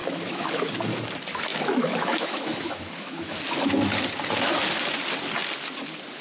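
Water sloshing and splashing around a small boat on a lagoon, with scattered light knocks and splashes; it grows louder about three and a half seconds in.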